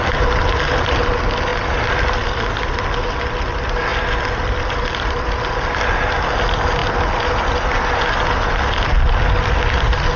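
Wind rushing over the microphone and tyre and road noise from a bicycle ride, steady throughout with a faint hum, and a stronger gust of low rumble about eight and a half seconds in.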